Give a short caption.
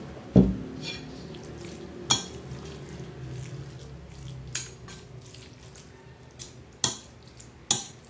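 Metal spoon and fork stirring a tuna filling on a plate.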